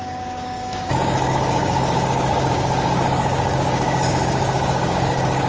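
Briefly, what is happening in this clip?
Vertical hydraulic clothing baler's electric motor and hydraulic pump running steadily through a press cycle.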